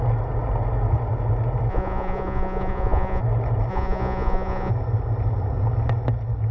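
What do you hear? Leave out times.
Wind rumble and rolling road noise on a handlebar-mounted GoPro Hero 4 riding on a moving bicycle.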